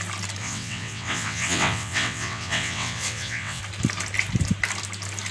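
Wooden spatula stirring a simmering milky vegetable curry (sukto) in a pan: wet sizzling and sloshing with irregular knocks and scrapes of the spatula against the pan.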